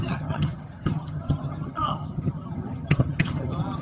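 A jokgu ball being kicked and striking the ground during a rally: several sharp thuds, with two close together about three seconds in. A player's short shout comes near the middle.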